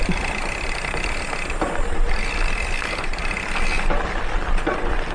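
Mountain bike rolling over a dusty gravel dirt trail: tyres crunching, with scattered clicks and rattles from the bike over a steady low rumble.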